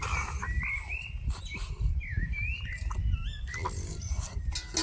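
French bulldog snuffling and mouthing a stainless steel food bowl, with a sharp knock about five seconds in. High chirps run through the first three seconds or so, over a steady low rumble.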